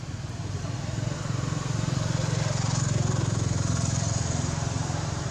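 A motor vehicle passing by: a low engine hum that swells to its loudest a little past the middle and then fades away.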